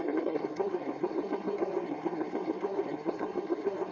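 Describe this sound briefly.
An engine idling steadily with an even, regular pulse.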